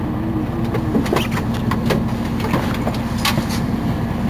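Mercedes-Benz Citaro C2 city bus engine idling steadily at a standstill. Several sharp clicks and knocks come through it from about a second in.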